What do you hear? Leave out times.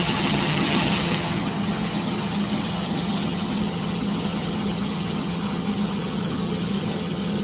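5XQS-5 gravity destoner running: a loud, steady mechanical drone with a strong low hum and an even rushing hiss of air from its blower, as the vibrating deck separates stones from black pepper.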